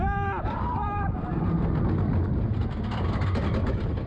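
Hybrid roller coaster train rumbling steadily along its track, with wind on the microphone. Riders' high yells ring out over it for about the first second.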